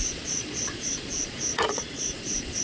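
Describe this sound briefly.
Crickets chirping steadily in rapid, even pulses. A few sharp clicks and knocks cut through it.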